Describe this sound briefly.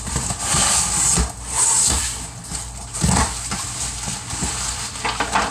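Cardboard shipping box being opened by hand: flaps scraping and rustling.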